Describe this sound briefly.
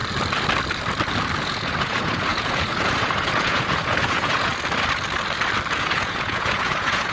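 Steady rushing wind and road noise heard from a moving vehicle riding along a paved road, with no distinct engine note.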